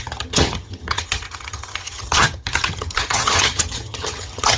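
Rose gold metallic foil mailer crinkling as hands pull and tear it open, in irregular crackles, busiest around the middle.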